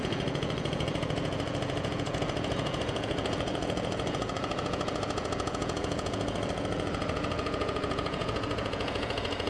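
Backhoe-mounted hydraulic breaker hammering the road surface in a rapid, even stream of blows, many per second, with the machine's engine running underneath. It is breaking up pavement to dig down to a broken water main.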